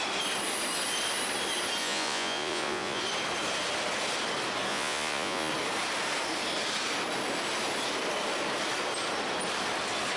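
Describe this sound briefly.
Norfolk Southern freight train's loaded flatcars rolling past close by: steady wheel-on-rail noise with clicking over the rail joints.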